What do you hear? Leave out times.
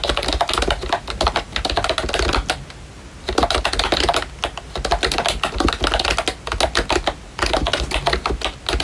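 Fast typing on a ROYCHE Disney Mickey Mouse retro membrane keyboard with round typewriter-style keycaps.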